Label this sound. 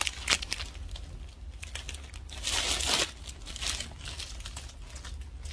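plastic bag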